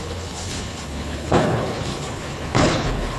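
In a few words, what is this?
impact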